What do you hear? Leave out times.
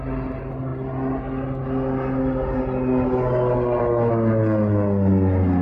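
OV-10 Bronco's twin Garrett T76 turboprop engines and propellers droning in a low flypast, growing steadily louder.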